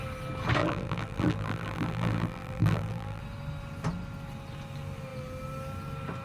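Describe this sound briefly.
JCB backhoe loader running and digging with its backhoe arm: a steady engine-and-hydraulic whine that dips slightly as the arm works, over a low rumble. Scattered clanks and knocks of the bucket and arm through the dig.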